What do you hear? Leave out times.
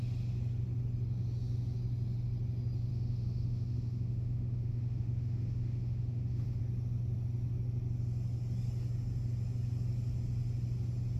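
A steady low hum, unchanging in pitch and level.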